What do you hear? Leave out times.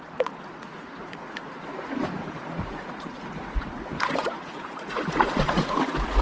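Water lapping and splashing around kayaks on a river.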